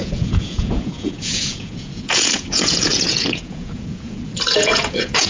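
Red wine sipped from a glass and slurped, air drawn through the wine in the mouth in a few short wet hisses, the longest about two seconds in, with small mouth and glass clicks.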